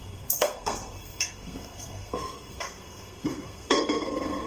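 A metal spoon clinking and tapping against a metal cooking pot and utensils, several separate taps, then a longer scrape near the end.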